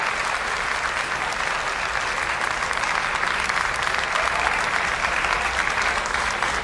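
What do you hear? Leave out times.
Arena audience applauding steadily.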